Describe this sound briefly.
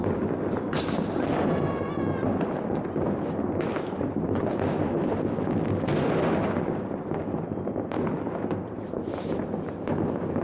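New Year's Eve fireworks and firecrackers going off: an irregular run of bangs and crackles.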